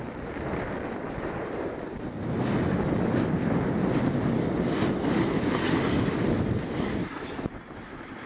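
Wind rushing over the camera's microphone while snowboarding downhill, mixed with the board sliding and scraping over packed snow. It grows louder about two and a half seconds in and drops away briefly near the end.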